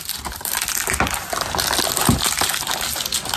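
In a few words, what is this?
plastic wrapping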